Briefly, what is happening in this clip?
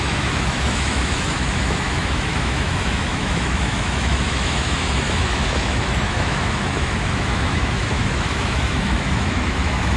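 Steady city street traffic noise: cars running on a wet road.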